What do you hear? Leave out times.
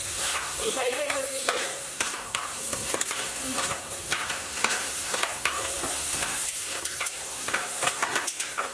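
A metal spatula repeatedly chopping, scraping and tossing food on a hot flat iron griddle (tawa), making rapid, irregular clanks over the steady sizzle of frying.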